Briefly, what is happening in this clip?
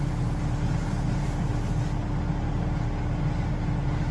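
Ready-mix concrete truck's diesel engine running steadily, with a constant hum.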